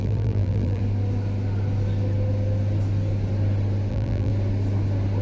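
ED9M electric multiple unit running: a steady low hum over running noise, with a faint whine that rises slowly in pitch over the first few seconds.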